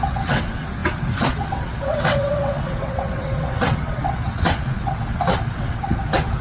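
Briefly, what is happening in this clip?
Insects, crickets by the sound of the tags, chirping in a steady high chorus.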